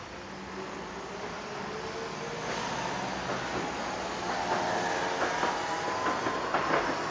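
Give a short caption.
Streetcars of the Hiroshima Electric Railway run past along with road traffic. A motor whine rises in pitch as a tram accelerates, and a run of clicks and clatter comes from the wheels on the rails.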